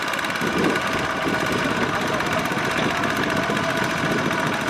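Single-cylinder diesel engine of a two-wheel walking tractor running steadily under heavy load, a fast, even chugging, as it drags a loaded trailer up a muddy bank.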